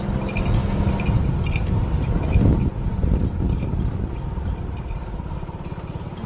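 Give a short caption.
A small engine running steadily.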